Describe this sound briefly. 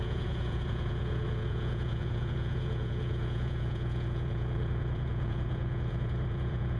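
Small beam trawler's engine running steadily at an even, unchanging speed.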